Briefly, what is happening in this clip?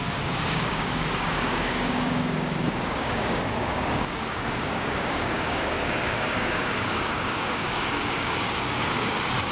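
Double-decker buses passing close by one after another in city traffic, engines running under steady road and traffic noise.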